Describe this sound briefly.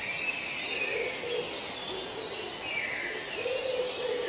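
Forest ambience with several birds calling over a steady hiss.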